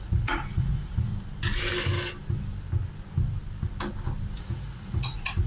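A spoon working in a pan of warm sugar syrup as fried gulab jamuns are added and stirred: one short scraping stir about one and a half seconds in, and a few light metal clinks, bunched near the end.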